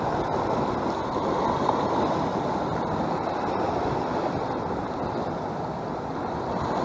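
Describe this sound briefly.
Ocean surf washing against jetty rocks, with wind on the microphone.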